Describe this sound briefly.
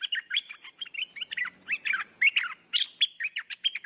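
Bulbuls (merbah lekir) calling back and forth, a dense, almost unbroken stream of quick chirping notes with a few short pauses.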